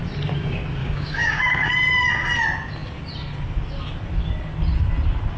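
A rooster crowing once, about a second in, over a low steady rumble.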